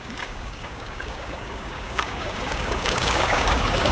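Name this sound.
water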